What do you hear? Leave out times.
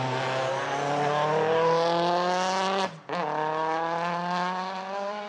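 Citroën C-Elysée WTCC race car's 1.6-litre turbocharged four-cylinder engine accelerating hard past.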